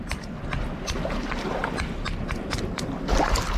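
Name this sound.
stone tapping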